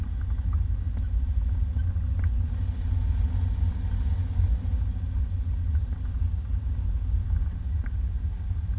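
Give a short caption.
1991 Isuzu Trooper driving along a sandy dirt two-track, heard from inside the cab: a steady low rumble of engine and tyres, with a few faint knocks and rattles.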